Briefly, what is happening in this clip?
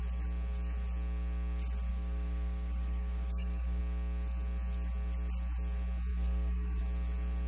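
Steady electrical mains hum in the recording, a low buzz with many overtones that covers everything else.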